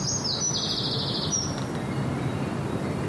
Contención Island Day 82 inner west - Walking to the sounds of Contención Island Day 82 Saturday March 27th
The Poplars High Street Graham Park Road Elmfield Approach
Along the ginnel
ivy winds through a wall-top fence
a wren sings
Wall top moss
red brown and green strokes
painted on mortar lime
Pitted surfaces of the wall’s stone
signature
of the mason’s pick
England, United Kingdom, March 2021